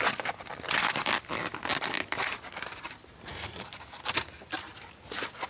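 Handling noise: a run of rustles, scrapes and short clicks as a hand moves the recording phone about and rummages among loose electrical parts. It is loudest at the start and thins out later.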